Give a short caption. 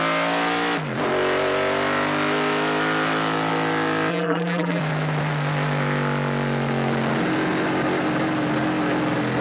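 Roller-cam small-block Chevrolet V8 race engine under hard load, heard from the cockpit, its note rising and falling in long sweeps as the car accelerates and slows through the corners.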